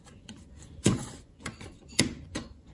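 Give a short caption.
Scattered small taps and clicks of fingers pressing adhesive strips and parts onto a Samsung Galaxy Fold 3's metal hinge frame.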